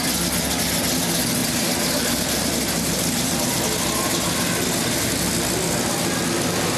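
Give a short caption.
Supercharged hot-rod engine running at low speed with a steady, deep rumble as the car creeps across the floor, echoing in a large hall.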